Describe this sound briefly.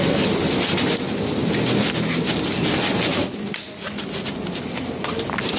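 Kitchen handling sounds: a small paring knife scraping and cutting as a vegetable is peeled by hand, with scattered sharp clicks of knife and utensils against the counter.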